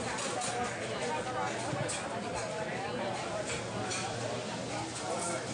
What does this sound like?
Restaurant Busy
Busy, Crowd, Restaurant